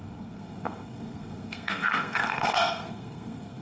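Two halves of a 3D-printed PLA box being slid and pressed together by hand: plastic scraping with several light clicks about two seconds in, one sharper click in the middle of it, and another click at the end.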